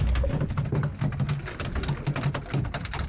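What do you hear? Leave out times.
Wind buffeting the microphone on a boat at sea, a low gusting rumble.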